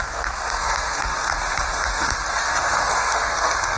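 Audience applauding in a hall, with distinct close claps about four a second during the first two seconds.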